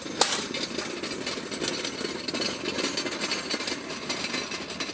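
Steel wheeled ground-handling dollies under an electric multirotor aircraft rattling steadily as they are pushed and towed over asphalt, with a sharp metal clank about half a second in.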